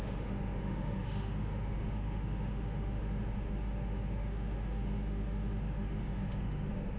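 Cummins 4BT four-cylinder turbo diesel running at a steady pitch as the truck drives along, heard from inside the cab with road noise.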